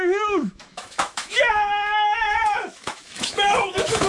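Men yelling and whooping in excitement over a freshly landed fish, including one long drawn-out yell in the middle, with a few sharp slaps just before it.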